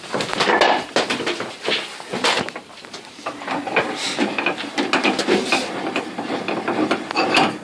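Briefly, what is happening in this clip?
Irregular clicks, knocks and rubbing of a knife and hand tools being handled at a wooden workbench.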